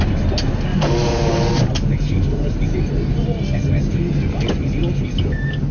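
Steady engine and road rumble inside the cabin of a moving Maruti Swift, with a vehicle horn sounding once for just under a second, about a second in.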